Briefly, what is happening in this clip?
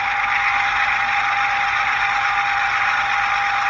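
ScaleTrains HO-scale GE ES44AC's ESU LokSound 5 sound decoder playing its dynamic-brake sound: a steady whine of the brake grid blowers over the running diesel, heard through the model's small onboard speakers.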